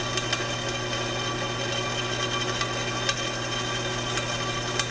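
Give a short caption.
Benchtop drill press running, its motor humming steadily while the bit drills through a metal bar.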